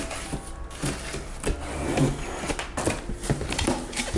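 Cardboard shipping box being unboxed: packing tape being cut and pulled and the cardboard flaps lifted, an irregular run of short crackles, scrapes and rustles.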